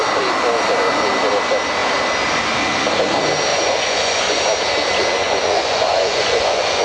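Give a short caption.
Boeing 757-200's Rolls-Royce RB211-535E4B turbofan engines running at low taxi thrust as the airliner rolls slowly onto the runway: a steady roar with a high whine.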